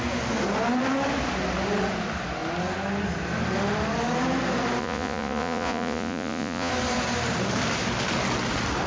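2000cc-class race car's engine revving hard, its pitch rising and falling again and again, with tyre squeal as the car slides through a demo run.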